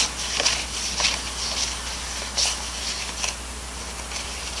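Paper dollar bills rustling softly as they are counted through by hand, a series of faint flicks about every half second, over a steady low hum.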